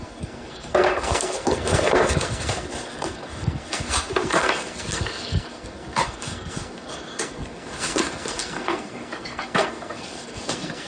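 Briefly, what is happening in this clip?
A small enameled cast iron Dutch oven being handled as its plastic rim protectors are pulled off.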